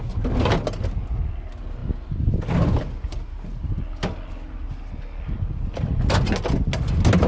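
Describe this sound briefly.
Scrap metal being dumped from a truck, with repeated clanks, clatters and crashes of metal pieces landing over the low rumble of a running engine.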